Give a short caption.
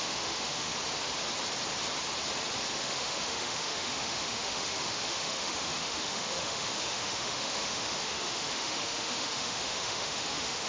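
Steady rush of river water, an even noise that does not change and covers every other sound.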